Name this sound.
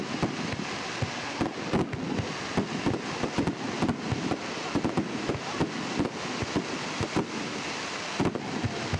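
fireworks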